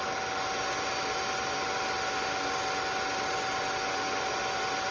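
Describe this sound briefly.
16mm film projector running: a steady mechanical whir with several constant whining tones, unchanging throughout.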